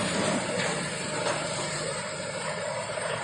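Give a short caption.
Raffia waste grinder with its blower running: a loud, dense, steady mechanical noise.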